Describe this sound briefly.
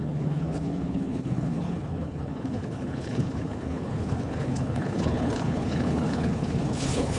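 Cars driving slowly in a motorcade: a steady engine and road hum, with a few faint clicks.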